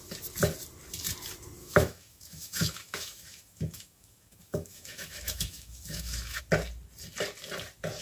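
Kitchen knife cutting and scraping raw chicken leg meat off the bone on a wooden cutting board: faint, scattered taps and clicks of the blade on the board, with the meat being pulled away from the bone.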